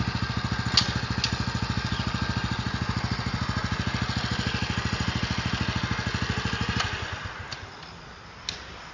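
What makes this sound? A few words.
motorcycle engine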